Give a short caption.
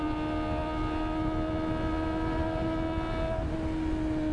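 Sport motorcycle engine running at high, fairly steady revs while riding, a high engine note over heavy wind rush, its pitch stepping down or up a few times with throttle and gear changes.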